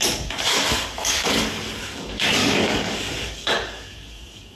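Plastic bidet sprayer hose and sprayer head being handled and hung in the wall holder: a series of short knocks and scrapes, about six, the loudest about two and a half seconds in.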